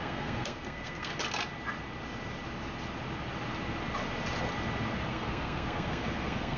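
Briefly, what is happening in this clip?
Chopsticks and a spoon clinking against a ceramic plate and metal tray.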